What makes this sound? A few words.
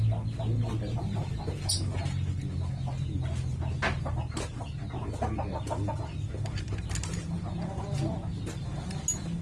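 rooster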